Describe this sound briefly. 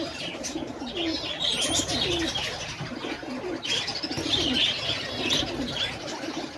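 Many caged birds chirping and twittering together without a break.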